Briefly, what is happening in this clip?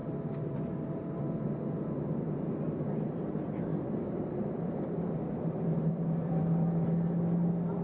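Jet airliner's engines heard from inside the cabin, running steadily with a low hum and thin whining tones.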